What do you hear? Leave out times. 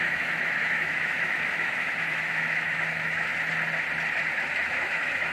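Kubota DC-60 combine harvesters running steadily while harvesting rice.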